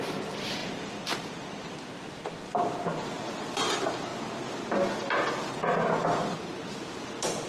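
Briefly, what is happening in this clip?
Irregular knocks and clatter of kitchen work, like a knife or cleaver striking a cutting board over and over.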